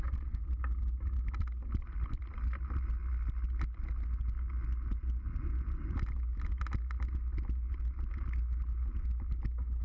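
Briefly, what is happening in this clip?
Wind buffeting a mountain bike's action-camera microphone as a steady low rumble, with frequent short clicks and rattles from the bike and tyres running over the dirt trail.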